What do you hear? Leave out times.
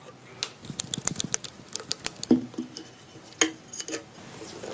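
Hand tools and small metal parts clicking and clinking irregularly as a motorcycle engine is taken apart.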